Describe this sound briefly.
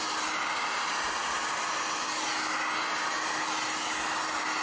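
Black+Decker heat gun running steadily, a rush of hot air with a constant hum, played over wet epoxy resin.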